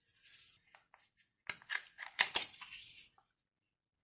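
Plastic clicks and scrapes of the remote control's battery cover being unclipped and slid off, in a short run about two seconds in.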